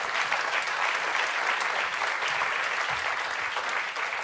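Audience applauding, many people clapping at once in a steady patter that eases off slightly toward the end.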